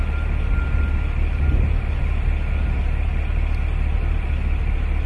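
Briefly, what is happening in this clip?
A Lockheed U-2's jet engine heard from the ground as the plane comes in low: a steady low rumble.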